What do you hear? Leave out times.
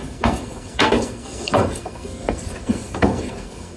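Footsteps climbing a spiral staircase.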